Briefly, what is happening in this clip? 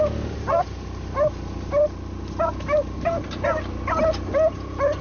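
Beagles baying on a rabbit's scent trail.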